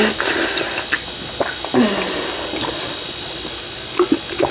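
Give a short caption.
Gulping water from a small plastic water bottle.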